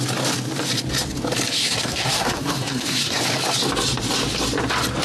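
Paper rustling and scratching as a hand brushes and rubs over a spiral-bound planner page, in a quick irregular run of strokes.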